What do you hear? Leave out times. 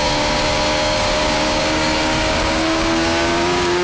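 Suzuki GSX-R1000 K3's inline-four engine at racing speed, heard from a camera mounted on the bike. Its pitch falls off, climbs hard through quick upshifts, falls again, climbs again with more gear changes.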